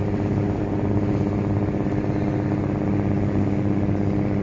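An engine running steadily nearby, a low even drone that holds one pitch throughout.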